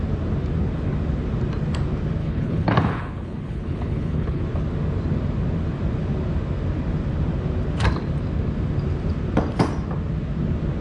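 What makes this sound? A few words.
gear puller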